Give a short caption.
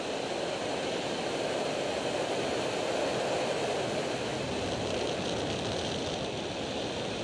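Onboard riding noise from a Triumph Street Triple at steady road speed: a continuous rush of wind over the microphone with the motorcycle's engine running beneath it.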